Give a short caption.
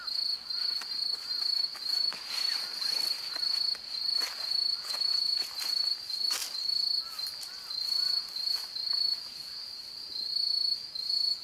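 An insect chirping in a fast, even pulsing rhythm.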